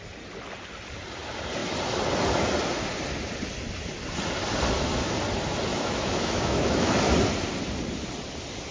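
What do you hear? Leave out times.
Small sea waves washing up onto a sandy beach and draining back, a steady surf wash that swells and eases as each wave comes in.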